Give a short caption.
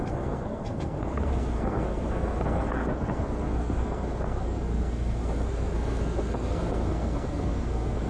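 Motorcycle running along a road with wind rushing over the microphone.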